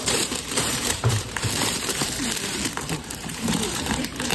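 Crinkling of metallic foil gift wrap and the rustle of a cardboard box being handled as its tape is pulled at, a run of irregular crackles, with faint voices in the background.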